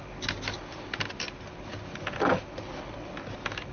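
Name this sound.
soldering work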